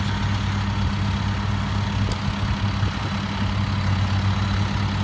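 A John Deere tractor's diesel engine idling steadily, a constant low drone.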